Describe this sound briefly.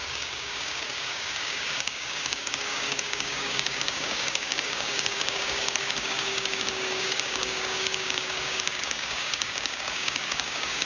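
KATO E235 series 1000 N-gauge model train running along the track: a steady rolling hiss of small metal wheels on rail under a constant motor hum, with fast clicking.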